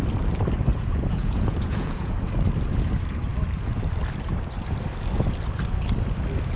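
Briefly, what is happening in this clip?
Steady wind rumbling on the microphone, over the wash of the sea against the shoreline rocks.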